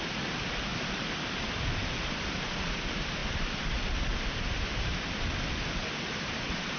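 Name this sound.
stream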